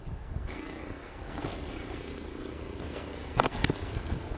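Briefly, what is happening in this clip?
Wind buffeting the microphone of a GoPro on a foam RC plane caught in a cedar tree, with several sharp knocks and scrapes as branches strike the plane while it sways.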